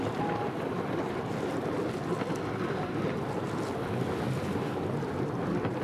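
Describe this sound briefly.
Racing jet skis running out on the water, heard from the shore under steady wind noise on the microphone and the wash of small waves.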